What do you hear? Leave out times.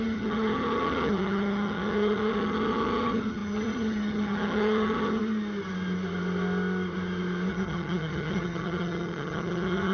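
In-car sound of a Ferrari 488 GT3's twin-turbo V8 racing engine running at moderate, fairly steady revs. Its note dips and climbs a little several times as the car is lifted and re-accelerated, never revving out, with road and tyre noise underneath.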